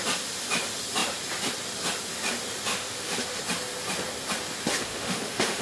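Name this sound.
steam locomotive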